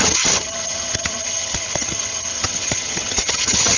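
Milling machine cutting metal with an end mill, lubricated from an oil can: a steady motor hum under irregular scraping and clicking from the cut, with a louder hissing stretch at the start and again near the end.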